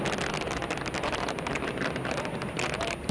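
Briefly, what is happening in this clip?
Fireworks going off.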